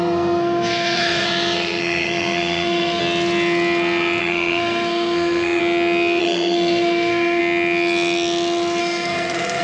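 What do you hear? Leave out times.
Planer-thicknesser running with a steady hum.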